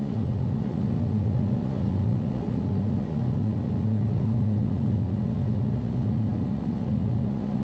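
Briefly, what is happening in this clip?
Aircraft engines at takeoff power, heard from inside the passenger cabin: a loud, steady low hum with a deeper drone under it and a rushing noise above.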